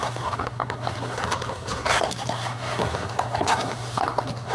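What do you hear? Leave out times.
Cardboard packaging being handled and opened: scattered clicks, scrapes and rustles as an inner box tray and its flaps are moved.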